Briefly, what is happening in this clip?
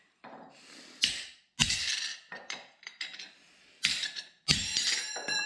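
Hammer blows on a steel plate laid across bars on an anvil, bending it cold into a curve.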